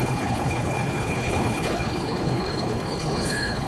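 Loud rumble of a moving passenger train's wheels on the rails, with steady high-pitched wheel squeal. One squealing tone dies away about two seconds in, and new, higher squeals start about three seconds in.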